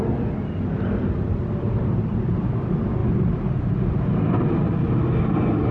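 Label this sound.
traffic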